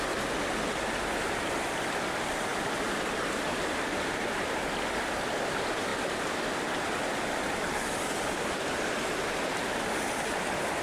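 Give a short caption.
Steady rush of flowing river water, an even hiss with no distinct splashes or other events.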